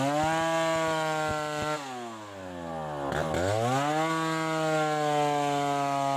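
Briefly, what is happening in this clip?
Chainsaw cutting through the trunk of a fallen durian tree.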